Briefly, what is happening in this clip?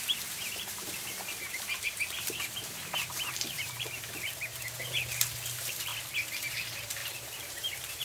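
A flock of ducklings peeping, many short high chirps overlapping without pause, over a low steady hum.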